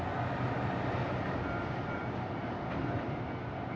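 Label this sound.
crossing alarm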